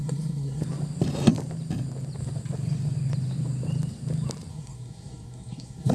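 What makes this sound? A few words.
wood knocks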